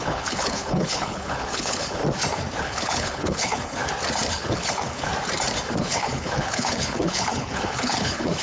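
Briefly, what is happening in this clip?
Automatic disposable face mask making machine running: a dense clatter of rapid clicks.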